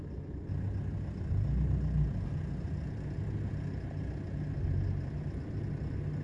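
Ford F-150 Raptor's twin-turbo V6 running at low revs as the truck creeps forward, the engine note swelling slightly about one and a half seconds in. A short sharp high blip sounds right at the start.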